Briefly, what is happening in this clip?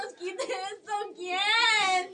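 Women weeping over a coffin: sobbing and wailing in grief, with broken, tearful words.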